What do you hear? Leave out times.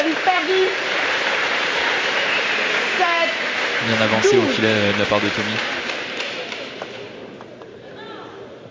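Badminton rally in a sports hall.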